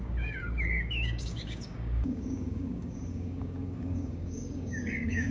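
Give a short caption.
Songbird singing in two runs of quick, chirping phrases.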